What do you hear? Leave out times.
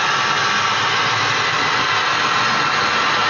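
Steady running sound of a Kaluga diesel shunting locomotive's engine.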